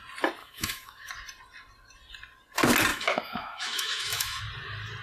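Handling of bare NAS hardware: a few light clicks, then a loud clatter of sharp knocks about two and a half seconds in, followed by rustling and a low hum.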